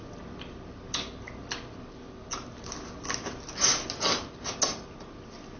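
Close-miked eating of snow crab legs: about a dozen irregular short smacks and slurps as the meat is sucked and bitten out of the leg shells.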